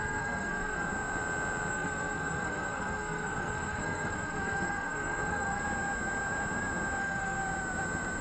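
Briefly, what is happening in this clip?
Multiplex FunCub's electric motor and propeller giving a steady high whine with slight wavers in pitch, picked up by a camera mounted on the plane, over a rush of wind noise.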